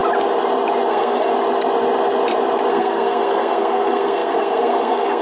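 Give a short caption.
Steady whirring noise with a constant low hum while pancakes cook in a non-stick frying pan.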